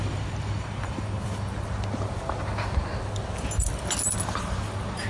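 A cluster of light metallic jingles and clicks about three and a half to four and a half seconds in, over a steady low hum.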